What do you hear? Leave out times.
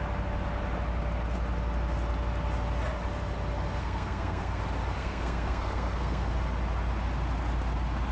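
Volkswagen Caravelle T6's 2.0 TDI inline-four diesel idling steadily.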